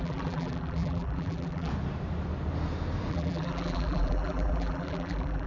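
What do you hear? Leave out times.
Steady city street traffic noise.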